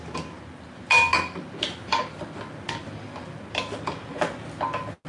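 A wooden spoon knocking against the inside of a glass blender jar in about a dozen irregular taps, each with a short glassy ring. The spoon is pushing loose pineapple chunks stuck around the blades, with the motor off.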